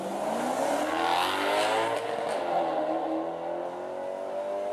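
Maserati GranCabrio's V8 engine revving hard as the car accelerates away. Its pitch climbs, drops back about halfway through at a gear change, then climbs again.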